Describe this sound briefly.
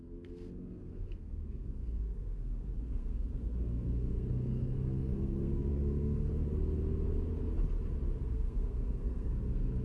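Toyota 86's 2.0-litre flat-four boxer engine and road rumble heard from inside the cabin as the car drives off and accelerates.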